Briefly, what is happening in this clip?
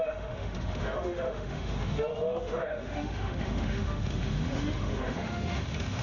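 Enduro stock cars' engines running around the track, a loud, dense rumble.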